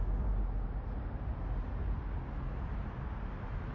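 Road traffic on a city street: a steady, noisy rumble of passing cars, heaviest in the low end.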